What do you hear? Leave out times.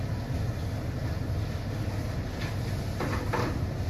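Steady low kitchen rumble from the stovetop, with a few light clinks and knocks of metal cookware.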